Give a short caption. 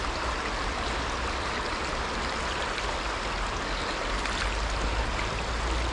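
Steady rushing of a shallow river flowing over rocks.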